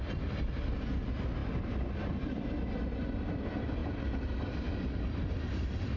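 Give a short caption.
Long freight train's tank cars and other freight cars rolling past at speed: a steady rumble of steel wheels on the rails.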